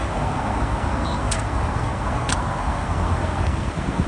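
Two sharp clicks of a DSLR camera's shutter, about a second apart, over a steady low rumble.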